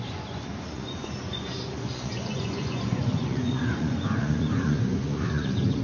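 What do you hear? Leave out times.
Birds calling outdoors over a steady low background noise.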